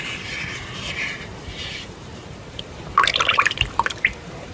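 Thin, separated soap batter of oils and lye, which has fallen out of a false trace, splashing and dripping off a spatula stirred through it in a crock pot. A faint hiss, then a quick cluster of small wet drips and clicks about three seconds in.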